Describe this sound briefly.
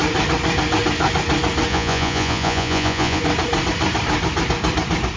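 Steam traction engine running, belted to a circular saw: a fast, even beat with a steady hum over it.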